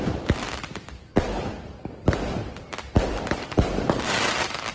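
Consumer aerial fireworks firing: a string of about eight sharp bangs at uneven spacing, roughly one every half second to second, as shells launch and burst overhead. There is a crackling hiss around four seconds in.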